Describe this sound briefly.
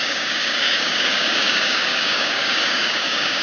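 Rough sea surf breaking and churning against a rocky shore: a continuous rushing wash.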